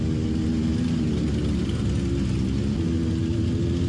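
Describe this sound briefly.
A motorcycle engine running at low speed, its pitch rising and falling a little with the throttle.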